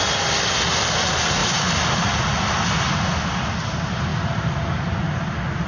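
Jet engines of a Boeing 777 freighter (GE90s) passing close on landing, a loud roar with a whine that falls in pitch. The noise eases off about one and a half seconds in as the aircraft goes by and touches down.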